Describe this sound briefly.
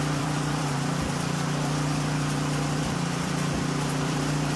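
Brand-new small gasoline engine running steadily, rattling hard enough to shake on its table.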